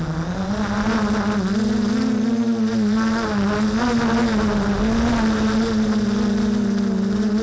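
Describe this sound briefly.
Drone's electric motors and propellers, recorded from its own onboard camera.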